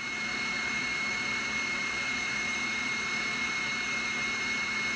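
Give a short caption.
Electric stand mixer running steadily, whipping marshmallow mixture, with a high, even motor whine.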